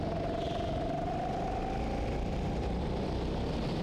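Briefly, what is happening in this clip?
Go-kart engine running hard throughout, loud, its pitch climbing along each straight and dropping into the corners, several times over.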